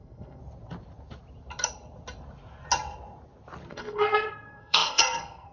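Soft footsteps, then a tubular steel field gate being worked: a couple of metallic latch clicks, a brief metal ring, and two sharp clanks near the end.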